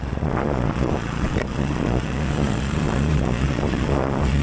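Honda Super Cub's small single-cylinder four-stroke engine running as the bike is ridden away and picks up speed, its pitch rising with the throttle, with wind buffeting the microphone.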